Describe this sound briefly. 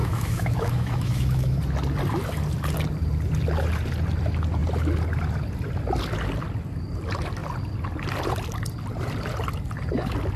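Water splashing and swishing as a person wades through shallow floodwater and pushes through bankside weeds, in irregular splashes over a low steady rumble.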